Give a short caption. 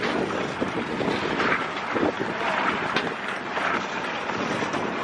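Wind rushing over the microphone of a moving camera, a steady dense noise with faint voices under it.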